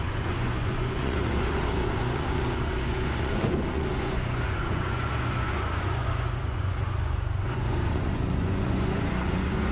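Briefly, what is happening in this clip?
Honda Super Cub C125's air-cooled single-cylinder four-stroke engine and exhaust, heard from the moving motorcycle. The engine note rises and falls with the throttle.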